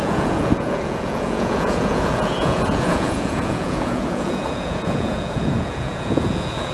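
Barcelona tram, an Alstom Citadis low-floor light-rail vehicle, passing close by: a steady rumble of steel wheels on rail, with a faint high steady whine joining about two-thirds of the way through.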